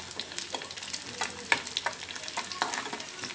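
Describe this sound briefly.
Mettallu, small dried fish, sizzling as they fry in hot oil in a kadai. A metal spoon stirs them, with frequent sharp clicks and scrapes against the pan.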